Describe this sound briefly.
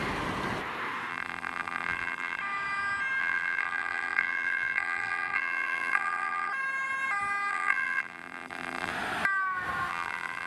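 Two-tone sirens of emergency vehicles driving past at speed, stepping back and forth between a high and a low note, over engine and tyre noise.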